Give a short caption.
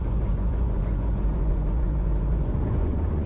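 Fishing boat's engine running steadily, a low even hum over a rush of wind and water.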